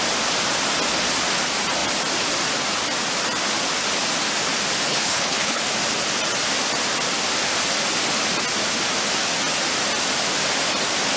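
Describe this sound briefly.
River water pouring over a low weir, a steady, even rushing of falling and churning water.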